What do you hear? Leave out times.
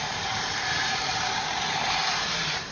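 Small hand plane shaving a wooden wing leading edge in one long pass.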